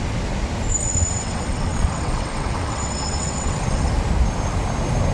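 Street noise: a strong wind rumbling on the microphone over passing traffic, with fountain water splashing.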